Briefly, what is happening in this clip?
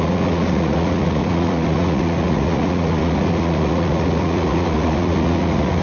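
Cessna 150's four-cylinder Continental O-200 engine and propeller droning steadily in flight, heard inside the small cabin, with rushing airflow noise underneath.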